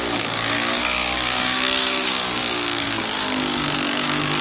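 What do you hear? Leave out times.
Thickness planer running loud and steady as its cutterhead planes a deodar-wood and clear-epoxy tabletop board. The motor's pitch sags and recovers several times as the cutter takes load.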